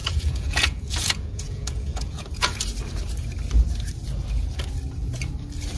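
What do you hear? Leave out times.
Scattered clicks, taps and rustles of gloved hands prying out and handling a metal port-injection fuel rail with its plastic injector connectors, over a steady low rumble.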